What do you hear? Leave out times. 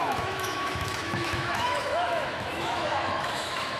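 Live gym sound of a youth basketball game: a basketball bouncing on the hardwood court, with players and spectators calling out in a large echoing hall.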